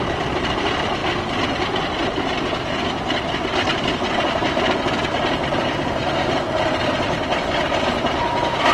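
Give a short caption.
GhostRider wooden roller coaster's Millennium Flyer train running along the wooden track.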